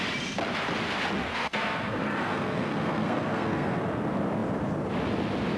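Action-film soundtrack of a shootout: a dense wash of gunfire and explosion noise. It breaks off sharply about one and a half seconds in, then goes on as a steady rumble.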